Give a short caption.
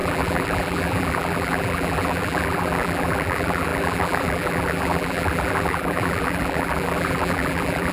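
Steady rushing wind and propeller noise on a camera riding a radio-controlled plane in flight. A faint steady motor hum runs underneath.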